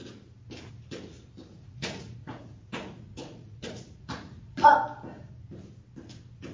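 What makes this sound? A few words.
footsteps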